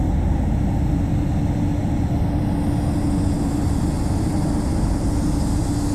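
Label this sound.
spray gun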